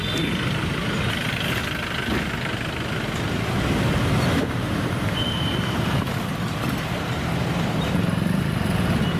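Police vehicles, a jeep and an SUV, driving up and pulling in on a road, with steady engine and tyre noise.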